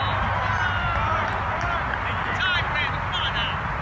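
Scattered shouting voices of soccer players and onlookers across an open field, several calls overlapping and rising and falling, over a steady low rumble.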